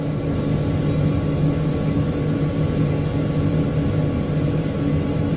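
Tower crane hoist drive running steadily while the hook and its load are lowered, a continuous low hum with a steady tone.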